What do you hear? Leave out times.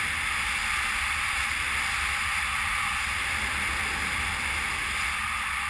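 Wind rushing over a head-mounted camera's microphone in fast speedflying flight: a steady hiss with a low rumble underneath, swelling and easing slightly.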